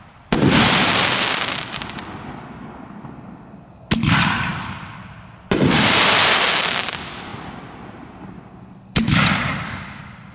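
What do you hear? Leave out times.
Consumer canister shells fired one after another from a mortar tube.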